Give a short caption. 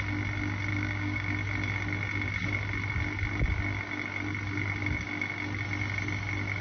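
Y106 OCA/LCD vacuum laminating press running a pressing cycle, its vacuum pump humming steadily with a constant high whine on top. A few soft knocks come and go.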